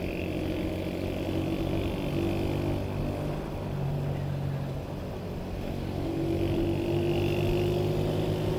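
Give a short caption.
Honda CD125 motorcycle engine running on the move.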